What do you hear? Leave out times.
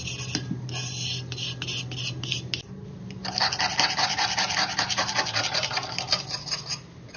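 Hand-held razor-blade scraper rasping in quick repeated strokes, with short pauses between runs, as it scrapes old finish off a worn wooden plane body.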